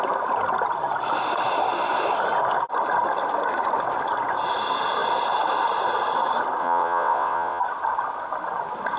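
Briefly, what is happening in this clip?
Scuba regulator breathing heard underwater.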